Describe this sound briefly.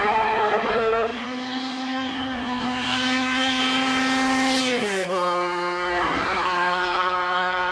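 Racing sidecar engines revving hard and changing gear as several outfits pass one after another, their pitch rising and falling over and over.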